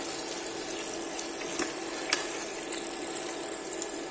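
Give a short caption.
Haddock fillets frying in hot vegetable oil, a steady sizzle with a few sharp clicks and pops scattered through it.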